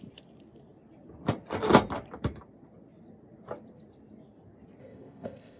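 A few short knocks and scrapes from an IronRidge XR100 aluminium solar mounting rail being shifted on its footing bolts during fine alignment. The loudest cluster comes about one to two seconds in, and single clicks follow later.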